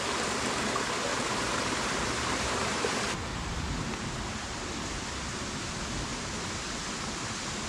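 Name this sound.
river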